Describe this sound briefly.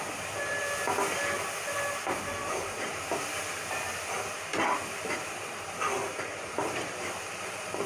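Spice masala sizzling in oil in a nonstick kadhai while a long metal spoon stirs it, giving irregular clicks and scrapes against the pan over a steady sizzle.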